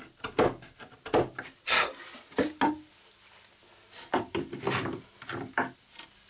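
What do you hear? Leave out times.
Wood chisel cutting a groove into a timber upright.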